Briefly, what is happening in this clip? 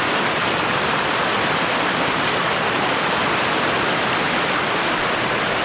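A small mountain stream rushing over rocks and little cascades: a steady, even rush of water.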